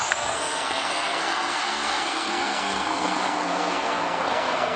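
Drag cars, one of them a twin-turbo Dodge Viper, launching and accelerating hard down the strip: a loud, steady engine noise whose pitch slowly climbs, with a high whine that rises over the first second and then holds.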